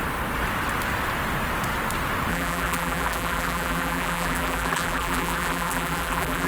Caputsteenpark, Mechelen, België - Caputsteenpark
[Zoom H4n Pro] Small park next to the Mechelen jail. Fragments of a conversation between a woman in the park and her husband behind the jail walls.